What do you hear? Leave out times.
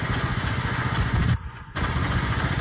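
Engine-driven concrete mixer running steadily.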